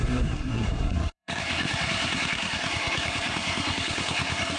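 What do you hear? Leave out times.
2009 Kawasaki Ninja 650R's parallel-twin engine heard from on board while riding, its revs rising and falling.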